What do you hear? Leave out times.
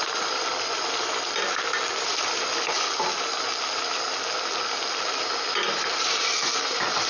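Diced potatoes and carrots sizzling in a little water, without oil, in a stainless steel pot, as a steady hiss with a few light knocks of a wooden spoon against the pot.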